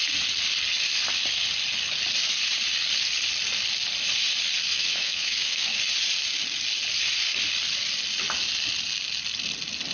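Mutton pieces and freshly added blended tomato purée sizzling in hot oil in a nonstick pan as the tomato's water cooks off, with a steady hiss. A wooden spoon stirring through it gives a few light scrapes.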